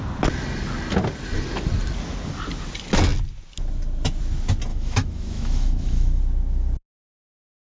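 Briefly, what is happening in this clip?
Van sounds in quick succession: a steady low engine rumble with repeated clicks and knocks of a door being opened and shut.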